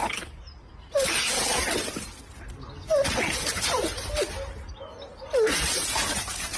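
A kitten hissing three times, each hiss starting sharply and fading over about a second.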